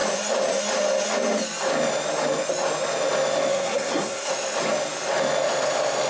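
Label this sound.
immersion blender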